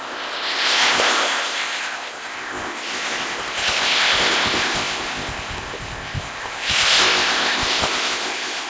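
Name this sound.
ocean waves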